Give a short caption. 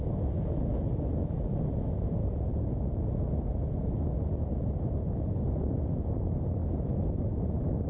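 Wind buffeting the microphone: a loud, steady, low rumble with no clear pitch.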